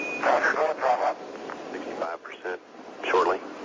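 Intermittent voice chatter with pauses, opened by a short, high, steady beep at the very start.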